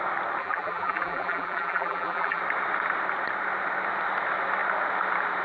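Steady hiss of a Suzuki Address 110 scooter riding on a rain-soaked road in a downpour, tyres running through surface water, with scattered sharp ticks of raindrops striking the camera.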